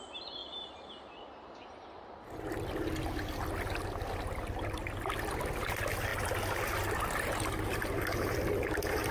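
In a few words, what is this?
river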